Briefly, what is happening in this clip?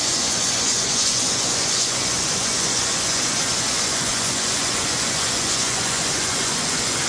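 HOMAG Centateq N-700 nesting CNC machine running: a steady, even machine noise without a clear tone.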